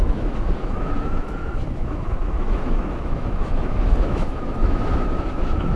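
Motorcycle riding along a sandy dirt track: wind buffeting the microphone over the running engine and tyres, with a faint steady high whine from about a second in.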